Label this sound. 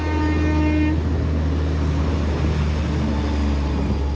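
truck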